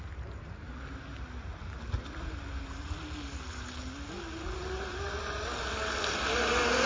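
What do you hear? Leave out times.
Radio-controlled jet boat's brushless electric motors (4300kV inrunners) driving twin water-jet drives, whining with a pitch that rises and falls with the throttle.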